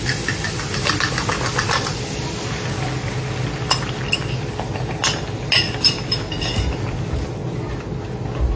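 A metal fork and a glass bowl clinking as beaten eggs are poured into a skillet. There is quick light clicking at first, then a few sharp clinks in the middle.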